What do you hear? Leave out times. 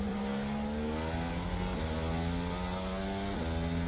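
Onboard sound of a 2014 Mercedes Formula 1 car's 1.6-litre turbocharged V6 hybrid engine, which is failing.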